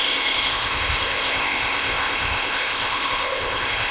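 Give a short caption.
Electric drill with a paddle mixer stirring white emulsion paint in a bucket, its motor whining steadily.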